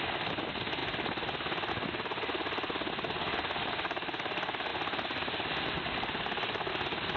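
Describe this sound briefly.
UH-60 Black Hawk helicopter hovering low for a sling-load hookup. Its rotors and twin turboshaft engines make a loud, steady din that never lets up.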